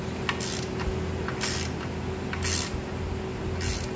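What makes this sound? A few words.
ratchet wrench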